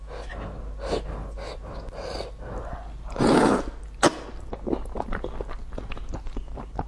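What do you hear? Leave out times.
Close-up eating sounds of a person slurping and chewing instant noodles, with many small wet clicks and smacks.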